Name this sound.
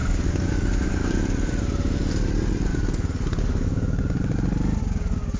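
motorcycle engine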